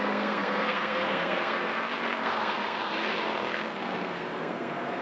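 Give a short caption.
Several pure stock race cars' engines running hard around a dirt oval, their pitches rising and falling as they accelerate through the turns and come by.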